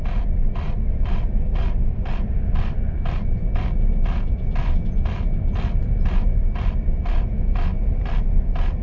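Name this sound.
master clock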